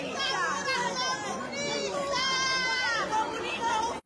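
Several people's voices talking over each other in a heated street confrontation, the words not clearly made out, with one drawn-out raised voice about two and a half seconds in.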